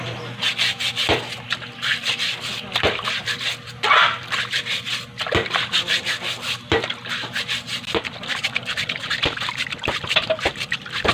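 Freshly dug taro corms being scrubbed with a sponge in a steel basin of muddy water: water sloshing and splashing, with scattered sharp knocks as the corms bump the basin.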